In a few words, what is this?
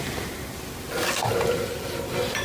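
pet cage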